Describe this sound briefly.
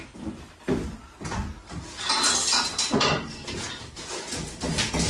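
Steel acrow props being knocked loose and taken down: repeated metallic clanks and knocks.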